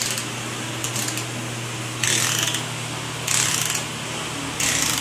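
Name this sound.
ratchet wrench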